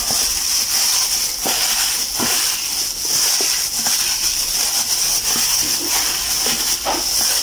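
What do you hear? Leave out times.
Plastic-gloved hand mixing and rubbing marinade into raw chicken wings in a plastic container: faint, irregular squishing and crinkling of the plastic glove over a steady hiss.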